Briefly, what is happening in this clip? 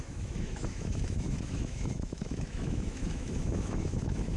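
Wind buffeting the microphone over the rumble of an Orbea Rallon mountain bike's tyres rolling fast down a dirt trail, with irregular rattles and knocks from the bike as it bounces over the bumps.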